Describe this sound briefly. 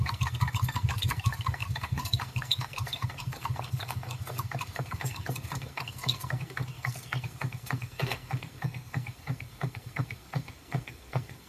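A pair of Roland Reichelt Adler model Stirling engines running together, their walking-beam mechanisms and flywheels making a fast, even clatter of clicks over a low hum.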